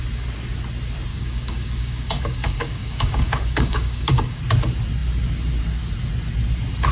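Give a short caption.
Computer keyboard typing.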